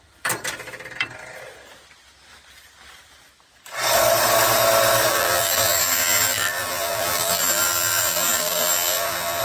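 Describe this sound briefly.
Bench-top combination belt and disc sander: a few light clicks and knocks.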